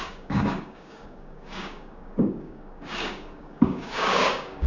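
Notched trowel scraping tile adhesive across a drywall wall in repeated strokes, about one every half second, a few of them starting with a sharp knock.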